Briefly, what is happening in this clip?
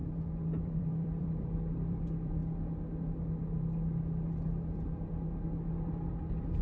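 Car running at driving speed, heard from inside the cabin: a steady low rumble of engine and road noise with a constant hum.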